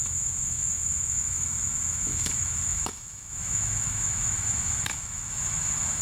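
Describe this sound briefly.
A steady, high-pitched insect chorus, broken by a few sharp smacks of a softball into a leather glove.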